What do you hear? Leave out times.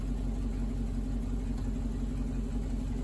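2007 GM/Chevrolet heavy-duty 6.0L V8 gasoline engine idling steadily.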